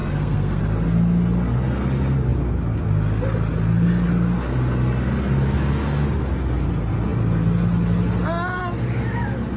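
Bus engine and road noise heard from inside the moving bus, a steady drone whose engine pitch shifts up and down. Near the end a voice calls out briefly.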